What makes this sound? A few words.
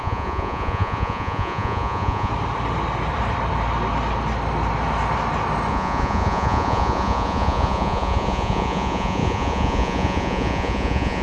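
freight train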